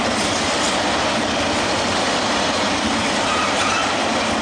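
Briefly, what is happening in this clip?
A freight train rolling past: a steady loud rumble and clatter of steel wheels on rail, with clicks over the rail joints and a little wheel squeal.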